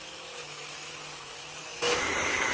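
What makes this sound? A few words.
angle grinder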